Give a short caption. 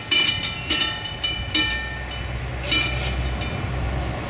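Level-crossing warning bell ringing.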